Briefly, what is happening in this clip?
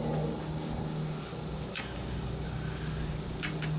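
A steady low motor hum with three sharp clicks as the roller-furler drum is worked on by hand.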